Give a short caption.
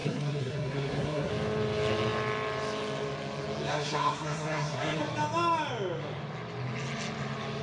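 Several four-cylinder stock car engines revving together as the pack pulls away from a standing start and races on a dirt oval. Their pitches overlap and rise and fall as the drivers accelerate, shift and lift.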